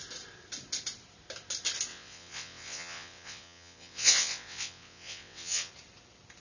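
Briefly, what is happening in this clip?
Stevia sweetener packets being torn open and crinkled in the hands, their contents emptied into a blender jar. It is a faint run of irregular rustles and small rips.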